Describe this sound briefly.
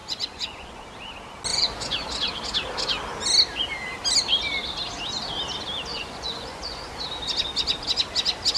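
Icterine warbler singing.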